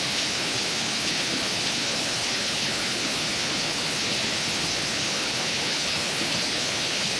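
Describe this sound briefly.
Dairy yard flood wash system releasing water: jets gushing out of a row of outlets onto the concrete yard make a loud, steady rush.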